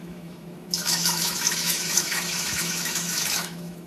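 Water poured from a plastic bottle into a stainless steel pot that already holds some water: a steady pour that starts about a second in and stops near the end.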